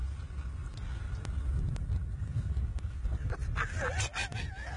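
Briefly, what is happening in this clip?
A loud, uneven low rumble from a large open-air fire of burning drugs close behind the microphone.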